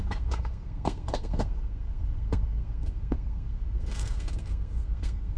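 Craft supplies being picked up and moved about on a tabletop: scattered light knocks and clicks, with a short rustle about four seconds in, over a low steady hum.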